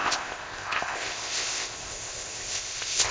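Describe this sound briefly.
Black Cobra firecracker's fuse hissing and spitting through its red pre-burn.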